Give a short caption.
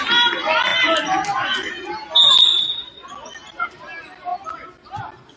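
Basketball game sound in a gym: indistinct shouting and chatter from players and spectators over a basketball being dribbled on the hardwood court.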